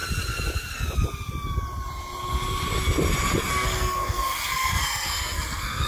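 High whine of a radio-controlled model F-104 Starfighter's motor in flight, its pitch sliding slowly down and then rising again. Wind buffets the microphone underneath.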